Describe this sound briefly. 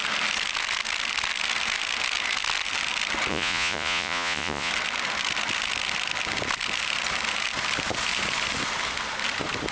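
Steady rushing road and wind noise of a bicycle riding through city traffic, with a few short knocks along the way.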